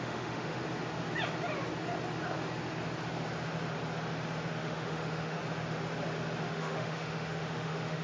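Steady whir and hum of a box fan, with a few faint, brief puppy yelps about a second and a half to two and a half seconds in.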